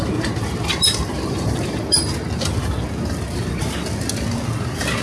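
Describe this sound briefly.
City street ambience: a steady low rumble of distant traffic and town noise, broken by a few sharp clicks and knocks.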